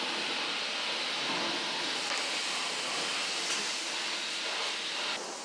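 Steady hiss of water spray at a car wash, with two short squirts of a hand trigger spray bottle about two and a half and four seconds in. The hiss eases shortly before the end.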